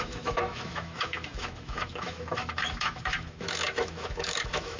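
Hand ratchet wrench clicking in short runs as the skid plate bolts are driven in, with a few sharp metal knocks; the loudest comes about half a second in.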